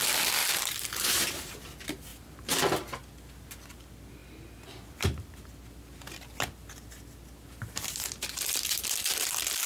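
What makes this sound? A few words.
card pack wrapper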